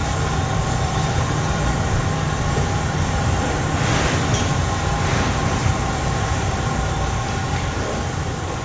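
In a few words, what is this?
machinery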